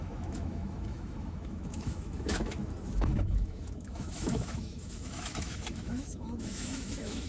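A passenger getting into the front seat of a parked car: rustling and thumps, the loudest a heavy thump a little over two and a half seconds in as she drops into the seat.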